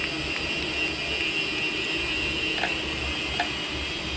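Steady background hum of room noise, with a few faint small metallic clicks in the second half as a screwdriver and tiny screws are handled, a small cluster of them near the end.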